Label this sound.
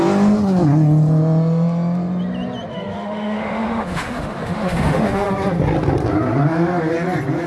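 car engine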